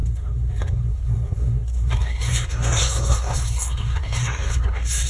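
Paper sticker sheets being picked up, shuffled and slid over planner pages: faint rustling and rubbing, busiest in the second half, over a steady low hum.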